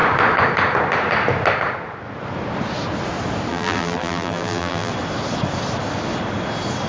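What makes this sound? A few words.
board eraser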